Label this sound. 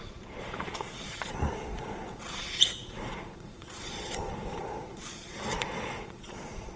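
kitchen knife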